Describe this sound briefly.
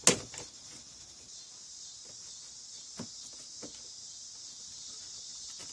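Cicadas buzzing steadily in the background, with a few sharp plastic clicks and knocks as the headlight switch module is pried and pulled out of a Mk3 VW Jetta's dashboard.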